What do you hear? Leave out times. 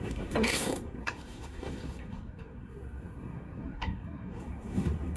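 A metal socket extension clinking and scraping inside the plastic agitator post of a top-load washer as the agitator bolt is worked. Scattered clicks and knocks.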